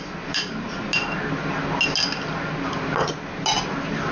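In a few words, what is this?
spoon and bowl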